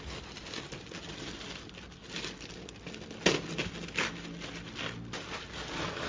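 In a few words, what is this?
tissue paper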